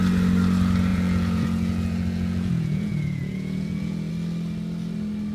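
Small engine of a Polaris Outlaw 50 youth ATV running steadily as the quad drives away, slowly growing fainter. Its note dips briefly about two and a half seconds in, then settles at a slightly different pitch.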